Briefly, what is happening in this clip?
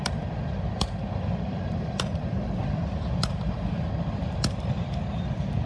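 Hammer striking phone parts.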